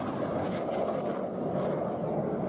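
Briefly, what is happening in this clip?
Steady jet noise from a Red Arrows BAE Hawk T1, its Rolls-Royce Turbomeca Adour turbofan running as the jet flies its aerobatic display.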